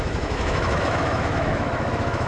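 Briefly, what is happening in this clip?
Small engine of a homemade trike running steadily, its pitch wandering a little up and down as the revs shift.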